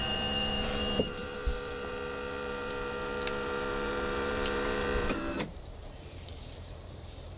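Yamaha F70 outboard's power tilt-and-trim motor whining steadily as the engine is tilted up, tilted up and down to drain water out of it for winterizing. Its pitch shifts about a second in, and it stops suddenly about five and a half seconds in, leaving a faint low hum.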